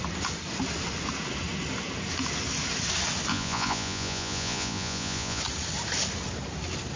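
Macaques feeding on watermelon from a metal bowl: scattered small clicks, taps and rustles, the loudest about four seconds in, over a steady high hiss.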